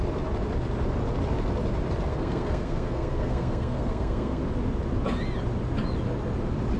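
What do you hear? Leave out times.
Steady low hum of a Singapore MRT train standing at a station platform with its doors open.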